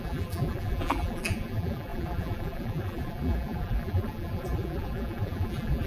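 Fork scraping and tapping on a paper plate of rice, a couple of faint clicks about a second in, over a low steady room hum.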